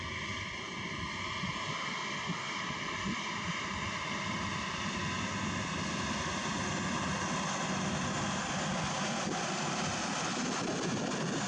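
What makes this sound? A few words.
tractor engine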